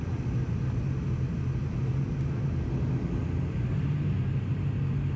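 Airliner engines running with a steady, unbroken low rumble and hum.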